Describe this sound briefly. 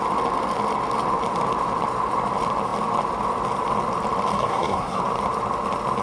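Floating Airhead AHF-300 aeration pump running in water.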